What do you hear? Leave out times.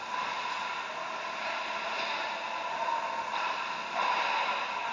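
Ice hockey rink ambience: a steady background hum with a run of sudden scrapes and knocks from skates, sticks and puck, each echoing and fading through the arena.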